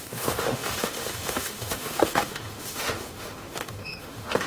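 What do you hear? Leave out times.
Clear plastic bag crinkling and a cardboard box being handled as a ring light is pushed back into its box.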